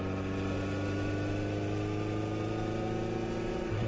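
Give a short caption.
Kawasaki Z900RS inline-four through a full-system exhaust, riding in town. The engine note holds steady at cruising revs in stretches and rises and drops with throttle and gear changes.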